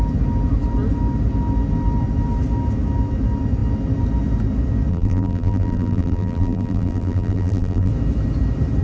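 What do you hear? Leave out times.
Cabin noise of a jet airliner climbing after takeoff, heard from inside the cabin: a steady, deep rush of engine and air noise with a steady high whine over it.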